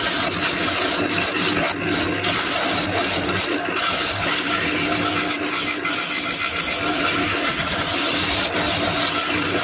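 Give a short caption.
Wood lathe running while abrasive and a metal scraper rub against the inside of a spinning elm vase: a steady rasping hiss over the motor's low hum.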